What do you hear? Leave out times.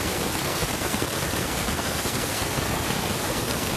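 Loud, steady hiss of static-like noise that fills the whole sound evenly, with no speech and no changes.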